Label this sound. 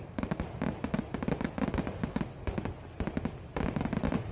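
fireworks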